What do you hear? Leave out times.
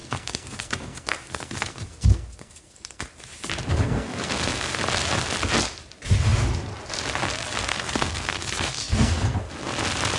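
Hands crushing and crumbling flaky, citric-acid-dyed gym chalk: a dense, dry crunching of many small breaks, with crumbs and powder falling back onto the pile.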